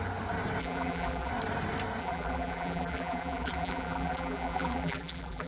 Sound effects > Other mechanisms, engines, machines
All sounds associated with a 35mm plastic microfilm scanner being loaded with microfilm, cranked, fast-forwarded and rewound. Actual research of vintage newspapers at a local library being performed for the recording.